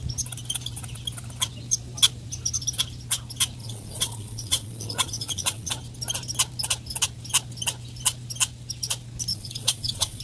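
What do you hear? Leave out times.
Squirrel sounds: a long run of rapid, sharp, irregular clicks, with a steady low hum underneath.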